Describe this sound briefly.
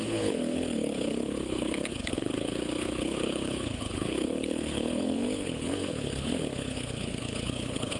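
Dirt bike engine on a rocky single-track trail.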